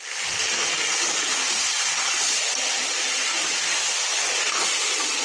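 Chicken pieces frying in hot oil in a kadai: a steady sizzling hiss, broken for a moment just after the start, as a steel spatula stirs freshly added ginger-garlic paste through the meat, with a couple of light scrapes against the pan.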